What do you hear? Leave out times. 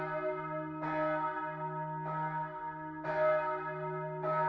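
Church bells of the Neumünster in Würzburg ringing in full peal. Several swinging bells strike over and over, their tones overlapping above a sustained low hum.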